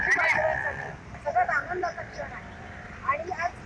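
People's voices talking in the background, with a brief, very loud crackling burst and a steady whistling tone in the first second.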